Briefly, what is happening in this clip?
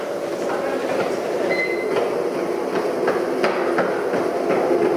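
Treadmill in use for running: the belt and motor running steadily under repeated footfalls thudding on the deck.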